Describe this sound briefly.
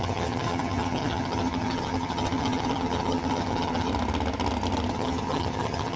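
Pro stock 4x4 pulling truck's engine running hard at high revs while dragging a weight-transfer sled.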